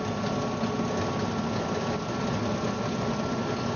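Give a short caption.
BRONTO SP-1000 oil cake crusher running, its toothed rotor turning and breaking up oilseed press cake.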